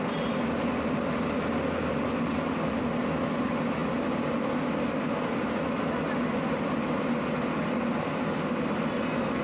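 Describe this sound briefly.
Batata vadas deep-frying in a large kadai of hot oil: a steady, loud bubbling and sizzling with a constant low rumble underneath.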